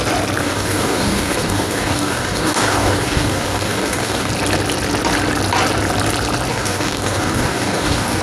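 Chicken sotanghon soup bubbling steadily in a pan while a wooden spatula stirs it, with two light clicks about three seconds apart.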